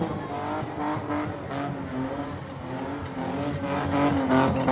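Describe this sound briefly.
BMW E30 spinning: its engine held at high revs while the rear tyres spin and squeal.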